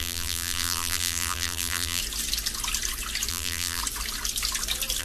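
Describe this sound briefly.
Water running and dripping from a tap in a passenger railway car, a steady splashing trickle. It is the last of the water draining out of the pipes because the car's water tank has run dry.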